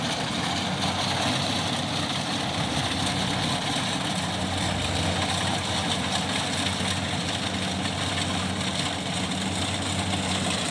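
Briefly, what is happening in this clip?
Kubota rice combine harvester's diesel engine and threshing machinery running steadily while it cuts and threshes rice, with slight shifts in engine pitch a couple of times.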